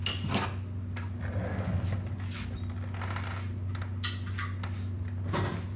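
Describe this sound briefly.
A few scattered clicks and light knocks of parts and tools being handled on a workbench, over a steady low hum.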